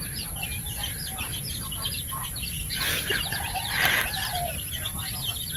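A flock of small birds chirping continuously, many short high calls overlapping, with two brief rustles about three and four seconds in.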